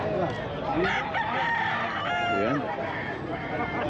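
Gamefowl roosters crowing, with a long drawn-out crow about a second in that overlaps a second crow.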